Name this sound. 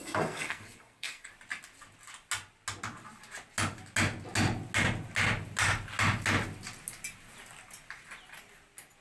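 hammer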